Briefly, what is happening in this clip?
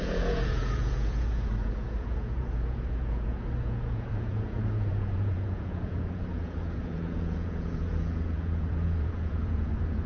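City road traffic.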